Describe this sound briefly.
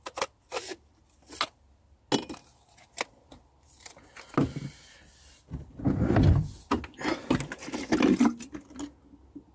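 Plastic tube of effervescent vitamin C tablets being opened and handled.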